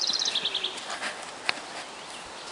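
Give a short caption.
Nylon cam strap being handled and cinched around a foam sleeping pad splint.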